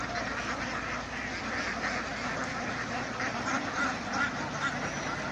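A large flock of Kuttanad ducks quacking continuously, many calls overlapping into a steady chatter.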